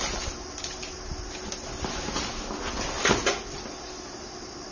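Handling of packaging while items are taken out of a delivery box: light rustling with a few scattered knocks and clicks, the loudest clack a little over three seconds in.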